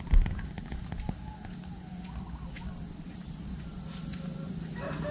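Steady high-pitched chorus of insects such as crickets, with a single dull thump about half a second in.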